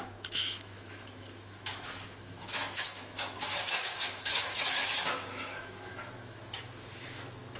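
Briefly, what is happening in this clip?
Dishes and a metal spoon clinking and scraping as food is plated.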